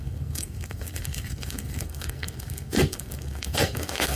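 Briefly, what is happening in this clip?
Hands kneading, pressing and stretching a thick slime with clay mixed in, giving crackling, popping clicks.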